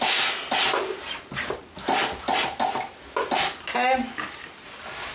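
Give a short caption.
A steam iron being pushed across a cotton pillow sham and set down on the table, in a run of short scuffing strokes and knocks, with the fabric being handled.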